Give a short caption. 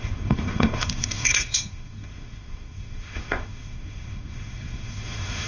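Handling clicks and knocks as a phone is set down and settled on a tiled floor.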